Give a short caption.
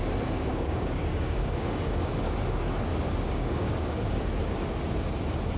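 Norfolk Southern freight train of multilevel autorack cars rolling past: a steady rumble of steel wheels on the rails.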